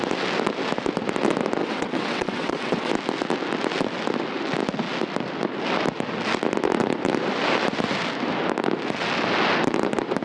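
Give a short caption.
Aerial fireworks display.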